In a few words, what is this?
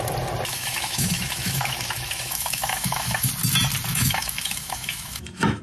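frying and chopping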